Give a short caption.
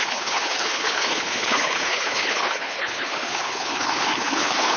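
Water pouring over a small stacked-boulder garden waterfall.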